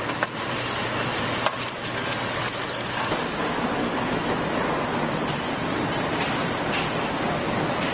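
Steady factory machinery noise, an even hiss with a faint low hum early on and a few sharp clicks.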